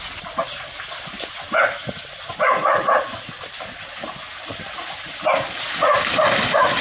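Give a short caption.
An animal calling in short, pitched bursts at irregular intervals.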